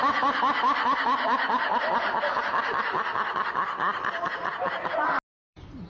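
Rapid, repeated high-pitched giggling laughter, a quick string of rising-and-falling 'hee' sounds, that cuts off abruptly about five seconds in.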